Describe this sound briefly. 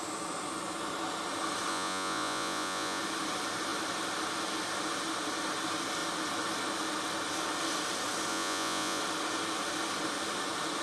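Hot air rework station blowing at a low airflow setting, a steady hiss with a faint hum, as hot air at about 380 °C reflows solder on corroded surface-mount components.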